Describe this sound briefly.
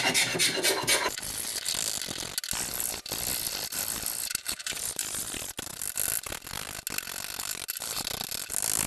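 Steel ruler edge scraping the old finish off a wooden plane handle.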